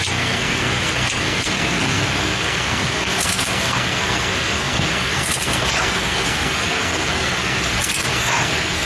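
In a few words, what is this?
socket wrench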